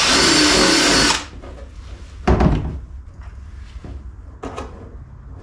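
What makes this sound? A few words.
drill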